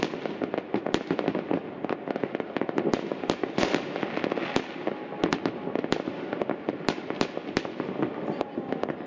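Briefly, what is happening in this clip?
Many fireworks going off at once: a dense, unbroken run of overlapping bangs and crackling from aerial shells and firecrackers.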